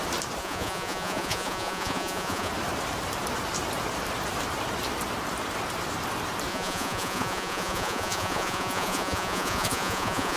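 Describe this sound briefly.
Steady rain falling.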